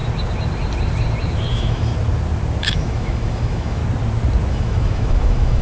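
A single sharp click about three seconds in as a sea lion's canine tooth is pressed into its socket in the jawbone, bone on bone. A steady low rumble runs underneath.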